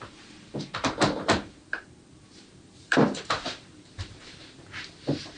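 Scattered light knocks and clunks in a small room, as of things being handled and put down on a dresser or in its drawers. A cluster comes about half a second in, and single louder knocks come about three seconds in and again near the end.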